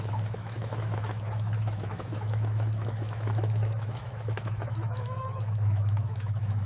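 Chickens in a coop with rain pattering, and one short hen call about four and a half seconds in, over a steady low hum that cuts off near the end.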